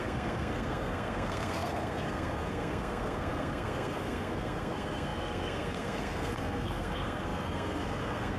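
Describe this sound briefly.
Steady wind rumble on the microphone over an even harbour hiss, with a few faint thin whistle-like tones now and then.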